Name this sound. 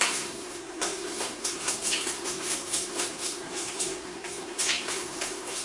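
room tone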